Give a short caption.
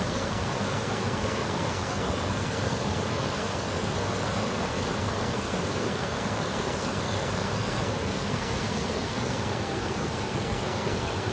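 Waterfall cascading over rock ledges into a pool.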